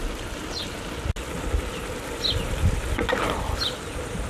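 A bird calling repeatedly in short, high, falling chirps about every second or so. A brief metal clatter comes about three seconds in.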